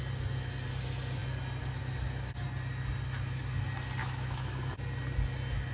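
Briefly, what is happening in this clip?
Steady low machine hum with no clear events.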